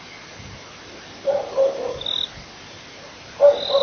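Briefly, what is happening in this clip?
Animal calls.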